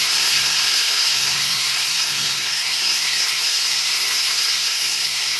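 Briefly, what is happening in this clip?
Marinated fish steaks sizzling in hot oil on a flat tawa.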